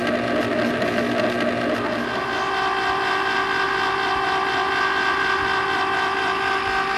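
Cuisinart ICE-21 ice cream maker running, its motor turning the frozen freezer bowl with a steady hum as it churns vanilla mix into soft ice cream. The hum shifts slightly in pitch a couple of seconds in. Near the end it stops with a click as the machine is switched off, the ice cream done.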